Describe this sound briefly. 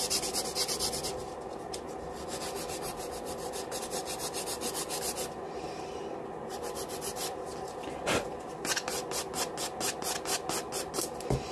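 Hand nail buffer rubbed quickly back and forth over acrylic nails to smooth them, in runs of fast scraping strokes with short pauses between runs.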